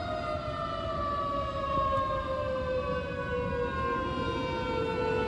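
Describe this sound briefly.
Fire engine's siren wailing on one slowly falling tone over the truck's low rumble.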